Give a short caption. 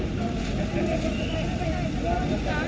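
Outdoor crowd and street ambience: a steady hum of traffic with people talking indistinctly in the background.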